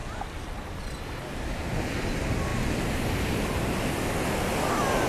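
Ocean surf washing up the beach, a steady rush that slowly grows louder through the second half.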